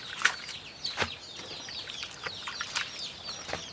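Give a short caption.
Water splashing and trickling in a plastic basin as vegetables are washed by hand, with repeated small splashes and drips as dripping leaves are lifted out into a colander.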